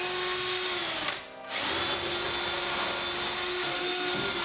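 Cordless drill spinning a wire brush against the engine bay's seams, stripping old seam sealer off the sheet metal. It runs steadily, winds down briefly about one and a half seconds in, then spins back up and keeps grinding.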